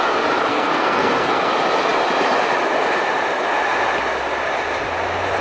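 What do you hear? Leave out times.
Passenger coaches of a steam-hauled express train passing close by at speed.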